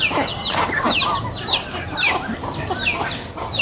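Chickens calling in a flock: many short, high peeps that fall in pitch, several a second, with softer clucking among them.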